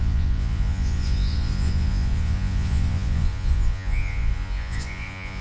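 Scattered short bird chirps and whistles over a loud, low, steady drone that changes pitch about halfway through and again near the end.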